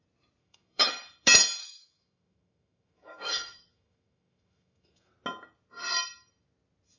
Sound effects > Other
Sword and Blade Sounds
Various swords scraping, clashing, clanging, falling.
clang, clatter, dagger, fall, knife, metal, scrape, steel, sword